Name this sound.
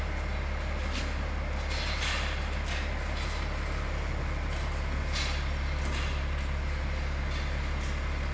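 machine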